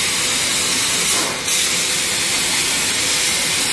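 Trumpf laser cutting machine running while it cuts 2 mm aluminium sheet: a steady hissing roar, with the high hiss changing briefly twice, about one and a half seconds in and near the end.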